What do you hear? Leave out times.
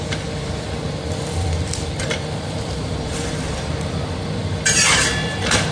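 A metal utensil clinks against a griddle while a stuffed paratha is roasting.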